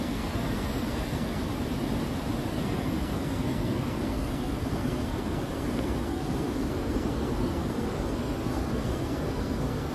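Steady rushing of a river in flood pouring over a low dam spillway into whitewater, an even, unbroken noise that does not change.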